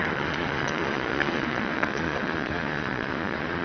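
Steady rush of ocean surf and wind on an open beach.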